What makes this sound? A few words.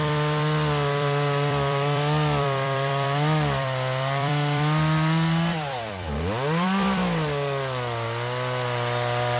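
chainsaw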